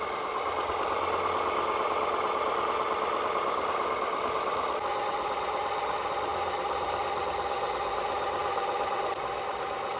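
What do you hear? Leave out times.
Toy remote-control car's small electric motor and gears whirring steadily as its wheels spin in place on concrete in a burnout.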